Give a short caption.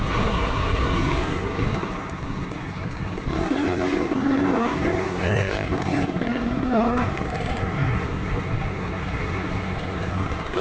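Motocross motorcycles racing, their engines revving up again and again in rising sweeps of pitch as they accelerate out of corners and through the gears.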